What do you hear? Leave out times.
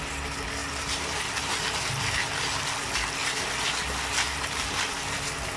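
Chicken thigh pieces sizzling steadily as they fry in a reducing honey, oyster-sauce and sesame-oil glaze in a nonstick pan.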